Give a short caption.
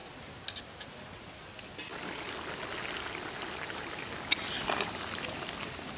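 Fish and potato curry sizzling and bubbling in a pan as it finishes cooking.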